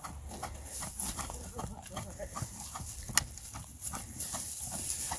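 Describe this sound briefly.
Horse trotting on dry turf: a steady run of soft hoof thuds.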